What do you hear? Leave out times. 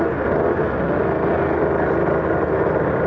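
Small two-stroke engine of a Go-Ped motor scooter running steadily.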